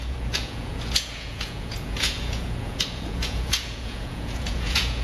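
Metal display-frame poles clicking and knocking as their sections are fitted together. The sharp clicks come irregularly, about every half second, over a steady low hum.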